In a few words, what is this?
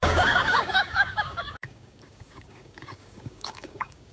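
dog drinking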